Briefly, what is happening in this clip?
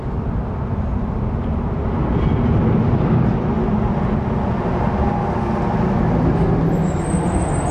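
Freight cars of a CN train rolling over an elevated railway bridge: a steady rumble and clatter of wheels on rail.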